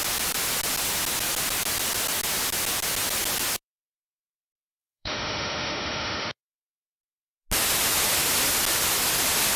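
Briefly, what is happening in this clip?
Steady hiss of radio static from a software-defined radio running HDSDR.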